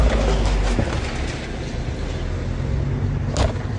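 Handling noise from a phone camera being picked up and moved: a low rumble and rustle for about the first second. Then quieter background, and a single sharp click near the end.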